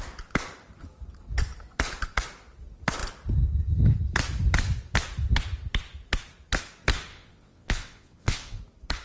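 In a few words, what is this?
stamps and claps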